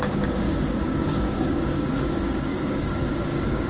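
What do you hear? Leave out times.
VR Eil passenger coach running, heard from inside.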